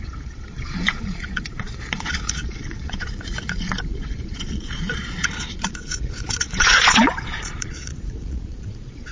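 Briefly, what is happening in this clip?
Water heard through an underwater camera.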